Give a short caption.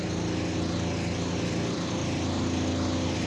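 Vehicle engines running steadily: a constant low hum with a wavering drone above it.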